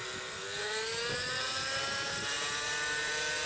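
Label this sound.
RC helicopter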